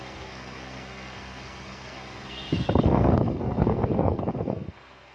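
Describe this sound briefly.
Usha Maxx Air 400 mm stand fan running with a steady hum and rush of air.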